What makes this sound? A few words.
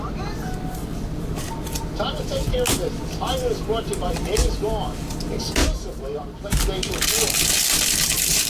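card pack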